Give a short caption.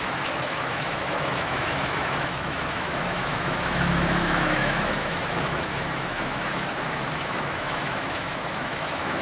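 Steady rain falling on a wet paved street, an even hiss of drops throughout.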